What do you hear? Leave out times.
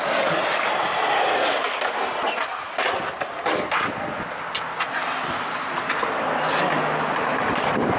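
Skateboard wheels rolling on a concrete skatepark surface, with several sharp clacks from the board and trucks scattered through the run.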